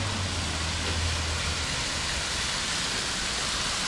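Steady rushing noise of wind on the microphone and city traffic while riding a bicycle, with a low engine hum from a nearby vehicle that fades out about one and a half seconds in.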